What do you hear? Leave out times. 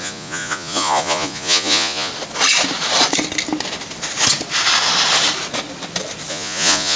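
Thin aluminium drink can being worked by hand with a small metal tool: irregular clicks, taps and scratchy scraping of metal on metal.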